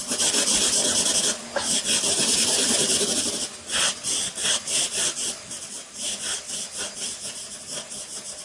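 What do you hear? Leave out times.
Felt-tip art marker rubbing across paper: a stretch of fast continuous scribbling.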